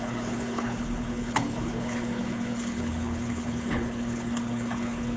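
Steady low hum over a hiss of room noise, with one sharp tap about one and a half seconds in and fainter taps near the end.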